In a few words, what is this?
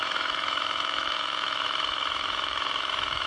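toy steam engine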